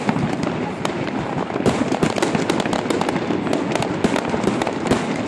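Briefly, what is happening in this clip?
Fireworks display.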